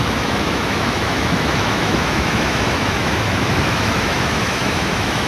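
Sea surf breaking and washing over a rocky shore: a steady, even rush of water.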